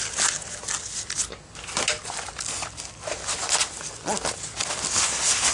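Trading cards and a plastic card case being handled close to the microphone: irregular rustles, scrapes and small clicks.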